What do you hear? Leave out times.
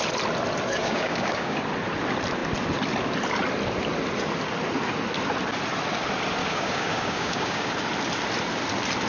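Shallow mountain creek rushing over rocks: a steady water noise.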